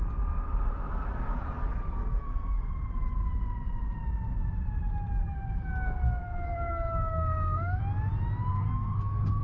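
A siren wails: its pitch rises, falls slowly over several seconds, and climbs again near the end. Under it runs the car's steady low road noise.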